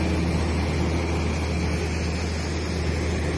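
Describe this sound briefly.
Pushback tug's engine running steadily under load as it pushes a Boeing 787-8 Dreamliner back, heard from on the tug, with a steady high whine over the low engine noise.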